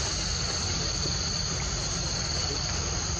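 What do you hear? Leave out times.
Steady chorus of insects in the forest: a continuous high, even trill with no breaks, over a low steady rumble.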